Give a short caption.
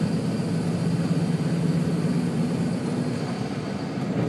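Coal truck's diesel engine running under way.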